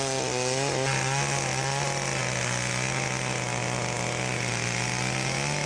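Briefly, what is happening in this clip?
Two-stroke chainsaw cutting into packed glacier snow, its engine revving up and down under load in waves.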